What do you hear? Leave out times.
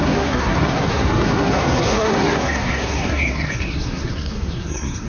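Nature ambience.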